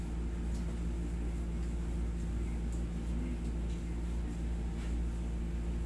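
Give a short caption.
Steady mechanical hum of a room air conditioner, several low tones held at an even level.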